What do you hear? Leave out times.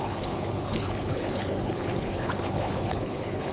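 Small waves lapping and trickling at the water's edge, with a few light ticks, over a faint steady hum from a motorboat out on the water.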